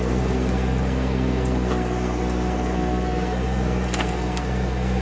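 KYMRON ZX22D mini excavator's diesel engine running steadily under working load, with a few short sharp clicks over it.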